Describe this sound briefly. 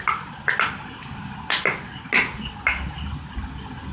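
Steel pestle pounding a wet okra chutney in a small steel cup: irregular sharp knocks, a dozen or so.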